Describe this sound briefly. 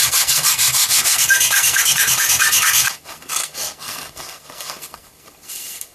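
A small plywood part rubbed by hand back and forth on a sheet of sandpaper.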